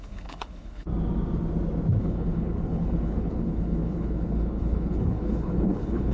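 A few faint clicks, then, about half a second in, an abrupt change to a steady low rumble of engines on a ferry's enclosed vehicle deck, heard from inside a car, with one brief low thump soon after.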